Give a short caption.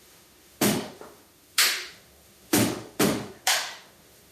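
Hands clapping and patting the lid of a wooden trunk in a short rhythm that repeats over and over.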